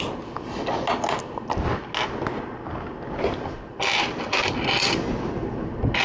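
Small plastic LEGO pieces clicking and knocking as they are handled and pressed onto a build: a scatter of light clicks, with a busier run of knocks about four seconds in and again near the end.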